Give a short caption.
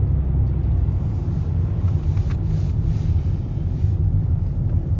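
Road and engine noise inside a moving car.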